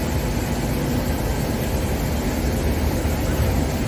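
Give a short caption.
Mori Seiki MH-633 machining centre running with coolant flooding from its spindle inside the enclosure: a steady mechanical din with a spray hiss.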